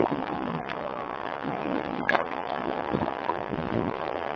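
Sea water splashing and lapping around a kayak, with wind on the microphone and one sharp knock a little over two seconds in.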